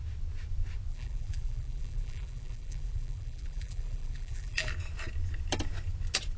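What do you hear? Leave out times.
An egg being cracked by hand: faint rustling of hands in flour.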